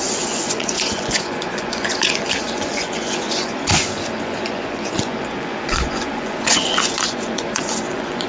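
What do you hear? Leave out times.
Trading card packs and cards being handled by gloved hands: scattered short crinkles and taps of wrappers and cardboard.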